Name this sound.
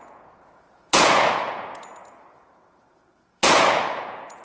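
pistol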